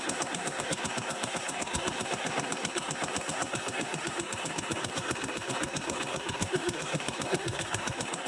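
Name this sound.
engine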